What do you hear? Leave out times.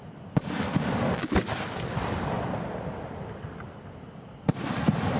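Aerial fireworks shells bursting one after another, about a dozen sharp bangs, several coming as quick double cracks.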